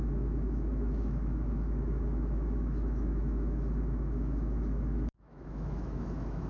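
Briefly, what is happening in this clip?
Steady low rumble of an Airbus A330-200 airliner, engine and airflow noise as heard in the cabin.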